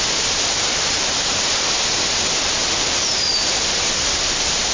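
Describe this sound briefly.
Wind blowing through tall meadow grass and trees: a steady rushing hiss with an uneven low rumble underneath.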